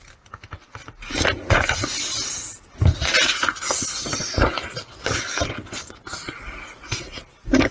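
A sheet of paper being folded in half and creased by hand, with irregular rustling and scraping of the paper sliding over the table. A short, louder knock comes right at the end.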